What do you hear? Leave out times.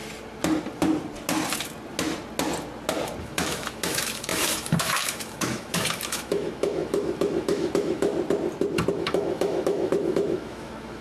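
Dead-blow hammer striking and breaking up ice frozen in the bottom of a freezer compartment.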